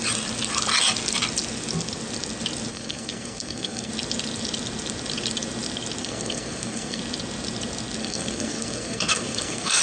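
Foaming butter in a stainless steel pan sizzling faintly with small crackles, gone quiet as the last of its water is driven off: the sign that it is about to start browning. A metal spoon or skimmer scrapes the pan briefly about half a second in and again near the end.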